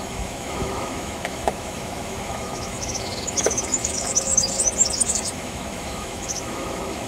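A burst of rapid, high-pitched chirping from a small animal about three seconds in, lasting a couple of seconds, over a faint steady hiss.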